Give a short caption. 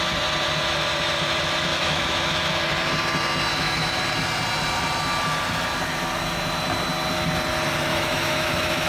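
Tronxy X5SA 3D printer running a print: its cooling fans and stepper motors make a steady whir with several held tones.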